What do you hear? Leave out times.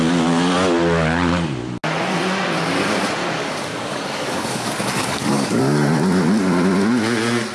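Enduro motorcycles revving hard as they ride a dirt forest track, the engine pitch climbing and dropping with throttle and gear changes. The sound jumps abruptly several times where separate passes are cut together.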